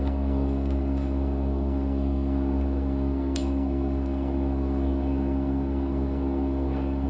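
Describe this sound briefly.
A steady, unchanging low drone of several pitches held together, with a few faint clicks over it.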